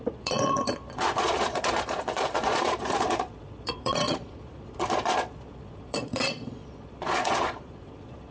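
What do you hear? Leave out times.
Ice cubes clinking and knocking against a glass measuring jug in a quick, irregular series of sharp clinks.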